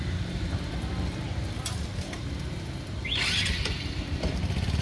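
A motor engine running steadily, heard as a low, finely pulsing rumble of street traffic. A single click comes about two seconds in, and a short hiss a little after three seconds.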